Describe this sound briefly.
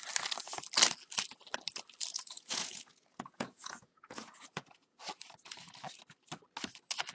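Plastic wrapping and packaging on a box of baseball trading cards being torn open and crinkled by hand, in many short irregular crackling bursts.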